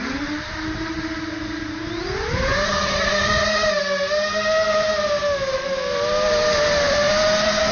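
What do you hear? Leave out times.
Brushless motors and propellers of a 250 mm FPV racing quadcopter, heard from its onboard camera.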